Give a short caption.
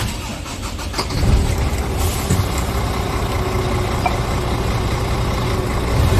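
Scania R tractor unit's diesel engine, heard from inside the cab, revved while standing in neutral.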